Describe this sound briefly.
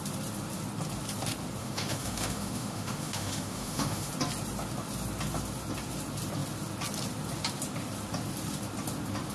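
Food sizzling: a steady crackling hiss with a handful of sharp clicks scattered through it.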